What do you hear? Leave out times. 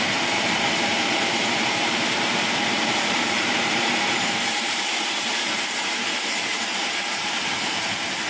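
Large band sawmill running, its blade cutting lengthwise through a log fed along the table: a loud, steady mechanical rush, with a higher hiss that grows stronger during stretches of the cut.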